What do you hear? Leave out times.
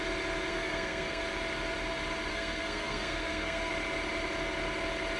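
Wood lathe running steadily at speed, its motor giving a constant hum and whine with a pen blank spinning between centres while it is polished with a cloth and diamond paste.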